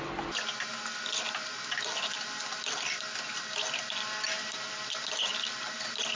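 A long metal ladle scooping parboiled potato slices out of hot water in a clay pot and tipping them into a stainless steel colander: water splashing and dripping, with irregular light clinks and taps.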